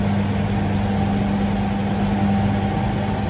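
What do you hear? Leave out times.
Steady mechanical hum inside a lift car: an even low drone with a faint higher tone over it.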